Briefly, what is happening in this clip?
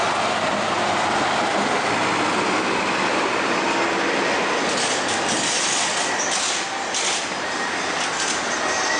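Loud city street noise: a steady traffic rumble and hiss.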